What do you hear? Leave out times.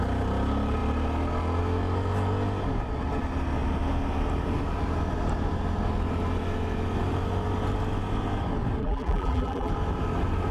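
Yezdi Adventure's single-cylinder engine accelerating hard.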